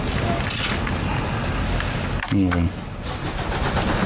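Pigeons shuffling in a wooden loft, with a few faint clicks and a click about two and a half seconds in, followed by a short low hum-like sound.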